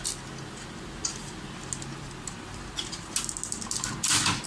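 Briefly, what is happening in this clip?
Hands handling the plastic parts and wiring of a disassembled HP LaserJet P1102 laser printer: scattered small clicks and taps.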